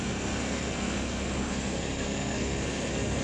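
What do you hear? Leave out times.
Multifuel diesel engine of a 1983 AM General M49A2C 6x6 tanker truck running at a steady idle.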